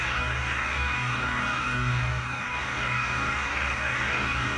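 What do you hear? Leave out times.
Paramotor engine and propeller running steadily at a constant throttle in flight.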